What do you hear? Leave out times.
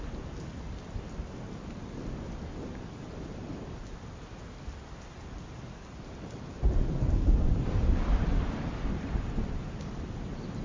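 Steady rain with thunder.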